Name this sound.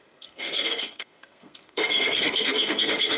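hand file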